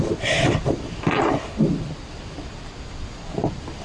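A few quiet, scattered clicks and knocks of plastic HEXBUG Nano track segments and connectors being fitted together and set down on a tabletop.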